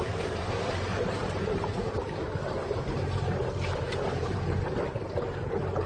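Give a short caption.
Strong wind rushing and buffeting over the microphone aboard a small boat, with a steady low hum underneath.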